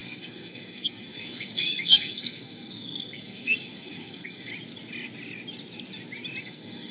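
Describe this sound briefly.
Wild birds chirping and calling.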